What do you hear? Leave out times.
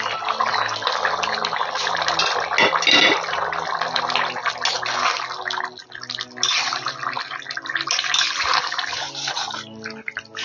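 Thick potato-and-paneer curry bubbling in a steel kadai.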